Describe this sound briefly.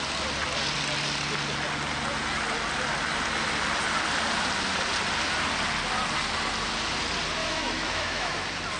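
Heavy trucks' engines running as they crawl in slow traffic, under a steady din of many voices shouting and calling at once.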